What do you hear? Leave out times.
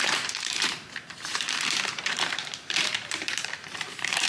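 Plastic packaging crinkling and rustling as parts are pulled out of clear plastic bags and bubble wrap by hand.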